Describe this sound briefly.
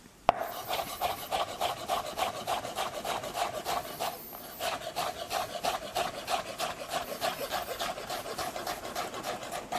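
Chef's knife cutting zucchini into thin julienne strips and slices on a plastic cutting board: rapid strokes tapping the board, in runs broken by short pauses.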